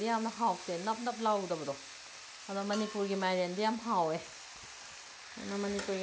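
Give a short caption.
Pumpkin pieces sizzling in hot oil in a frying pan while a spatula stirs them.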